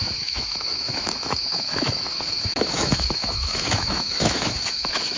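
Footsteps of people walking through grass and brush in a wood at night, uneven steps with a few louder ones, over a steady high-pitched chorus of night insects.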